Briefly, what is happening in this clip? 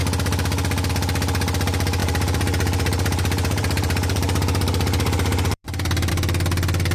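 A fishing boat's engine running steadily with a loud, fast, even chugging beat.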